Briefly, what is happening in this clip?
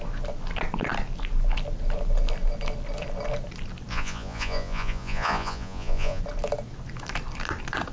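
A white Pomeranian crunching and chewing dry kibble, a run of crisp, irregular crunches.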